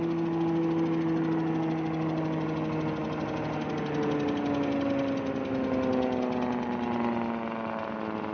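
Corn silage chopper driven by its air-cooled 10-horsepower engine, running steadily. From about halfway through, the pitch sinks slowly as the machine slows.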